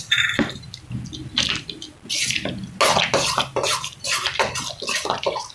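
A metal ladle stirring cooked dal and spinach into fried onions in a stainless steel kadai: irregular wet sloshing and scraping, with one sharp clink of the ladle on the pan about half a second in.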